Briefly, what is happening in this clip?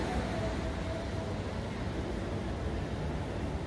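Steady rumble of city street traffic.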